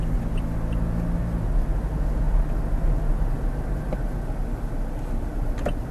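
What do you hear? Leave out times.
Inside the cabin of a 2022 Toyota Fortuner GR-S, its 2.8-litre four-cylinder turbo-diesel hums steadily over road rumble as it drives through the city.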